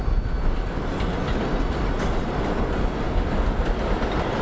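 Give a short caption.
New York City subway train running along an elevated line past the station platform, its wheels on the rails making a steady, loud rush.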